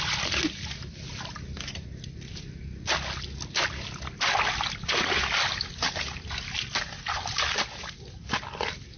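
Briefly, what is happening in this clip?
Steel spade cutting into and scooping waterlogged mud, with repeated wet slaps, sloshing and water dripping and trickling off the blade.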